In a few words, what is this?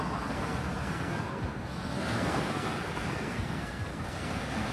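waves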